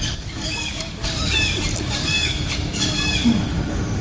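A series of short, high chirping calls, each rising and falling in pitch, repeated about once a second over a steady low background hum.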